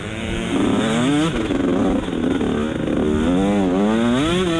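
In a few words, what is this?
dirt bike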